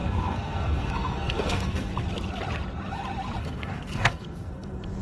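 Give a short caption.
Wind rumbling on the microphone over a spinning reel being cranked as a bass is reeled in to the bank.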